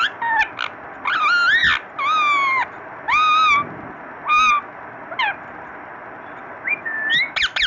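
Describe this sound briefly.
Young yellow parakeets in a cage calling.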